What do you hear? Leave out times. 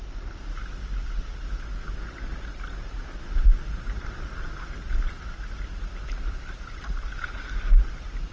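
Wind buffeting the microphone over shallow water that laps and splashes steadily.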